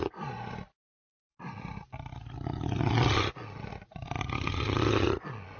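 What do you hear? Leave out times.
Jaguar roaring and growling.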